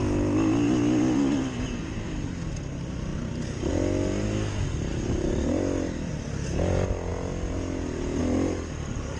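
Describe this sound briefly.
KTM 350 EXC-F's single-cylinder four-stroke engine revving up and falling back again and again as the rider works the throttle and gears around a motocross track, heard from a helmet-mounted camera.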